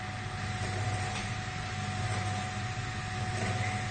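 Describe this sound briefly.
Ribbon blender running steadily, its helical ribbon agitator churning detergent powder in a stainless steel trough: a constant low machine hum with a thin steady whine above it.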